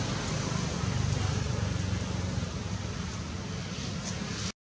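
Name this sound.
background noise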